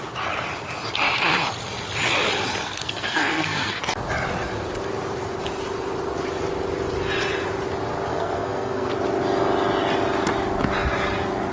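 Short bursts of snarling, gnawing vocal noise for the first few seconds, then a steady engine hum at one fixed pitch takes over.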